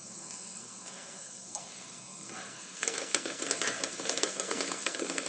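Chopped onions and spices sizzling in hot oil in a metal kadai with a steady hiss; about three seconds in, a wooden spatula starts stirring, scraping and clattering against the pan.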